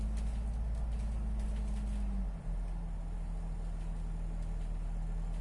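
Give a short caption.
A bus's engine and drivetrain heard from inside the cabin.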